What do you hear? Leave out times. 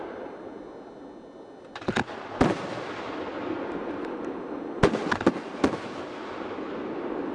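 Aerial firework shells bursting in a display, sharp booms coming in groups.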